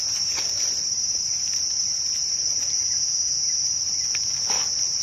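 A steady, high-pitched insect drone holding one unbroken tone throughout. There are faint rustles and light clicks from hands and a knife working in dry leaf litter.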